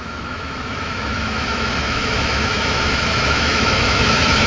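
Rescue X13 ECM blower motor, freshly installed in place of a dead factory X13, starting up in a Heil air handler: the blower wheel and rushing air grow steadily louder as the motor ramps up to speed.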